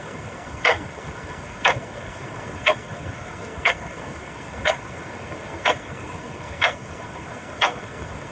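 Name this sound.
clock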